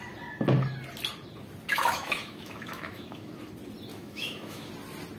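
A hand dipping into a bucket of wet black soil and cow-dung slurry and smearing it across a floor: a few faint, scattered wet splashes and slaps.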